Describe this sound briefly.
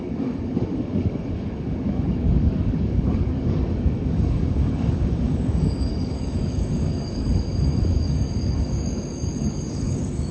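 Nightjet sleeper train rolling slowly into a terminus station, with a steady rumble of wheels on the rails and quick clattering clicks over the points in the first part.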